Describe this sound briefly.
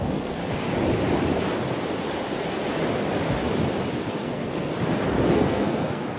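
Ocean surf: a steady wash of waves that rises and falls in three slow swells.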